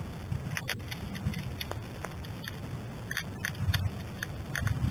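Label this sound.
hedgehog eating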